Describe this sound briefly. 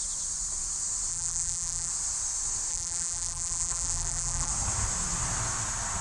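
Insects chirring in a steady, high-pitched drone.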